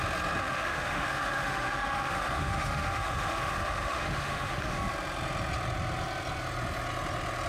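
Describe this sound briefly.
Engine of the machine working a MOLE tree transplanter, running steadily under load.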